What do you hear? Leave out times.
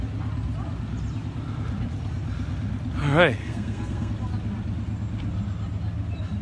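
Steady low rumble of city street ambience, likely traffic and outdoor background noise.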